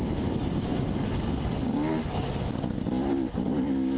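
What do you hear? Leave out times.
Off-road dirt bike engine under riding load, revving up and down over and over as the throttle is worked.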